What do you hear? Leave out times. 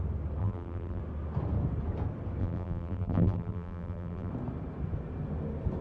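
Heavy diesel dump truck engines running with a steady low rumble, broken by a few sharp knocks and clanks.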